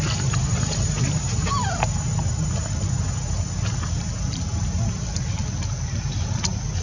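Insects droning in one steady high-pitched whine over a steady low rumble. A sharp click sounds just after the start, a few fainter clicks come and go, and a short falling call is heard about one and a half seconds in.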